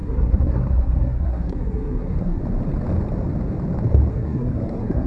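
An audio file played back by a Max patch's multi-track sound-file player: a steady, dense rumbling noise, weighted to the low end.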